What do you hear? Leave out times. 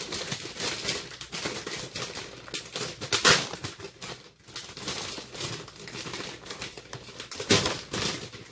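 Clear plastic gift wrapping crinkling and tearing as it is pulled off a box by hand, in irregular bursts of crackling with sharp loud peaks.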